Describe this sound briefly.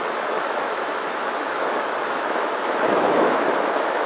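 Airflow rushing over the onboard camera microphone of a ZOHD Nano Talon FPV plane in flight, with a faint steady hum from its electric motor and propeller underneath. The rush swells and eases several times as the plane turns and changes speed.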